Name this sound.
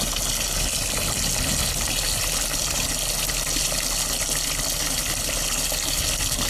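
fountain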